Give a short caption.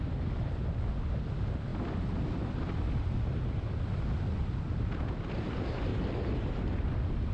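Wind rushing over a GoPro Hero 7 Black's microphone while riding a snowboard at speed, a steady low rumble, with the hiss of the board sliding and scraping over snow swelling up several times.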